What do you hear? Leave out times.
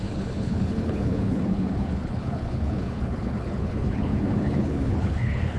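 Street ambience: a steady low rumble of vehicle traffic, with faint indistinct voices in the background.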